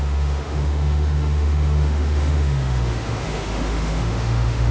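Rayglass motor launch's engine running with a steady low rumble under a loud rushing of wind and water, heard from inside the boat's cabin while under way.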